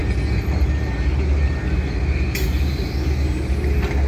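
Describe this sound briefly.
Steady low rumble of hydraulic excavators' diesel engines working earth and loading a dump truck.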